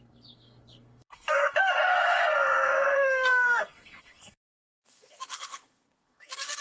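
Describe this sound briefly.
A run of different animal calls, one short clip after another.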